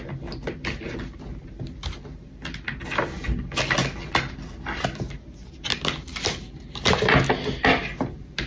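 A deck of oracle cards being shuffled by hand: an uneven run of soft card clicks and rustles, growing busier in the second half, with one sharper snap of the cards near the end.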